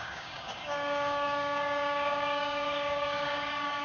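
Locomotive air horn sounding one long steady blast, starting about a second in and held to the end.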